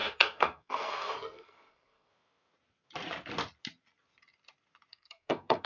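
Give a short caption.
Small plastic toy kitchen pieces being handled and set down on a table: several bursts of rapid clicking and tapping, with short scraping sounds of plastic sliding on the surface.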